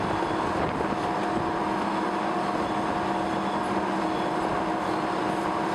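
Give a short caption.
White Pass & Yukon diesel locomotive running steadily close by, its engine drone, with a few held tones, over the rumble of the train rolling on the rails.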